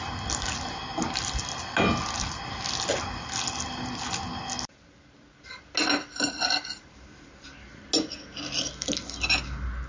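Wooden spoon stirring mashed carrot salad in a stainless steel bowl, with one sharp knock about one and a half seconds in. After a short gap, a fork clinks and scrapes against a plate several times.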